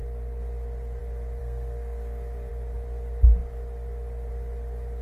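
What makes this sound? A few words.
mains hum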